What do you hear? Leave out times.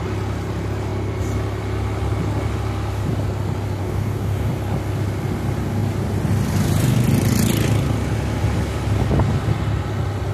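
Motorbike engine running steadily at low speed while riding, with road and wind noise.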